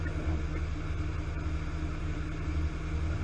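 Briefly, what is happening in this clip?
Diesel engine of a parked fire truck running steadily at idle, a low even hum.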